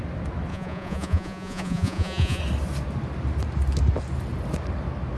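Homemade slime being kneaded and squeezed in the hands, with a few faint sticky clicks, over a steady low background rumble.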